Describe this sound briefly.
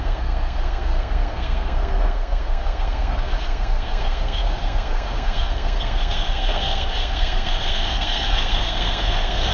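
Loud, steady rush of wind on the microphone and road noise from a follow car driving at speed, with a constant low rumble underneath.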